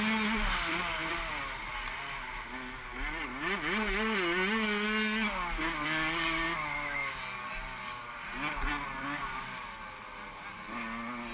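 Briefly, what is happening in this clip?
Suzuki RM85 85cc two-stroke single-cylinder engine racing, revving hard up and dropping back again and again through the gears and the turns. Wind rushes over the helmet-mounted camera.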